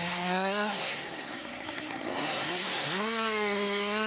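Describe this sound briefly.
Husqvarna 550 XP two-stroke chainsaw at high revs, cutting through firewood logs one after another. The engine pitch sags as the chain bites into each cut and climbs back as it clears.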